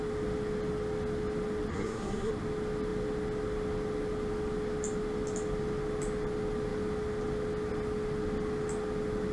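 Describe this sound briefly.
A faint, steady single-pitched hum that holds one pitch throughout, with a few faint, brief clicks scattered through it.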